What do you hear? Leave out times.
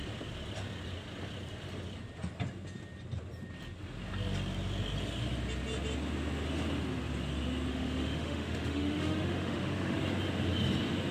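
Hino 260 JD dump truck's diesel engine running under load, heard from inside the cab while driving over a rough dirt haul road.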